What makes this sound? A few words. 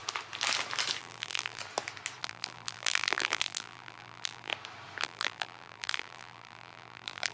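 paper bag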